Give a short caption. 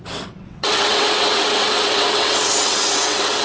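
A few sharp knocks.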